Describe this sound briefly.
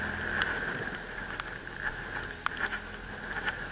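Footsteps and trekking-pole taps on a rocky gravel path.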